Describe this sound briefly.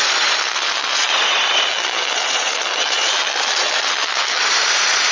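RC model plane's motor and propeller running in flight, heard through the plane's onboard camera microphone as a loud, steady noise mixed with rushing air.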